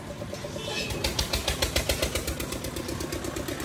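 An engine running with a fast, even knocking rhythm, getting louder about a second in.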